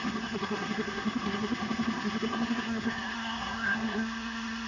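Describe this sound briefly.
CMI 6426S hard disk drive spinning up.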